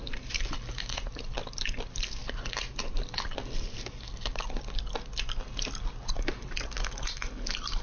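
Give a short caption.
Close-miked crunching and chewing as cooked prawns are eaten: shells crackle as they are peeled by hand and bitten. The clicks and crackles run on irregularly, one after another.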